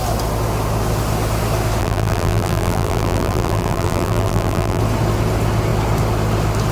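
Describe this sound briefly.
A motor vehicle's engine idling steadily close by, a constant low hum, with a few faint crackles from the burning debris pile.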